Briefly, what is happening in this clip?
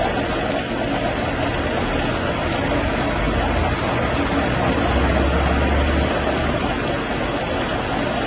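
Water running steadily as an aquarium gravel siphon drains tank water, with a continuous flowing noise.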